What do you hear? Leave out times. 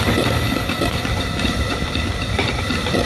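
Coal-fired Stuart James Coombes model steam engine running, a quick, even mechanical clatter, with a few louder bursts along the way.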